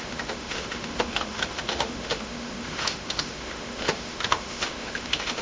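Typing on a computer keyboard: quiet, irregular keystroke clicks, some in quick runs with short pauses between.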